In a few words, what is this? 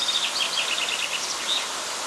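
birds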